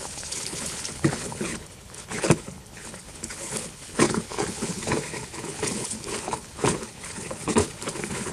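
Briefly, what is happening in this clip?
Irregular scraping, tapping and rustling as a macaque handles an empty plastic jerrycan on dry leaf litter.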